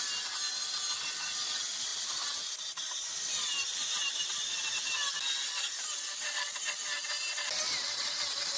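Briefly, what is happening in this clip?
Angle grinder with a sanding disc sanding the curved edge of a pine board, a steady gritty whir.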